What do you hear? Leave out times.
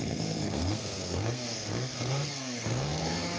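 Small 20cc two-stroke engine of a Makita brush cutter.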